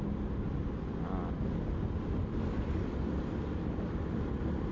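Wind rushing over the microphone of a moving motorcycle, with the engine and road noise running steadily beneath it.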